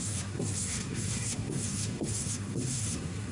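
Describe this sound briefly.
Dry-erase marker writing on a whiteboard: a run of short, faint strokes as a decimal point and six zeros are drawn one after another.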